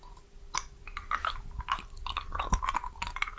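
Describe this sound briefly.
Close-miked wet mouth sounds of licking a hard candy: many small tongue and lip clicks and smacks, with stretches of soft, unintelligible whispering between them.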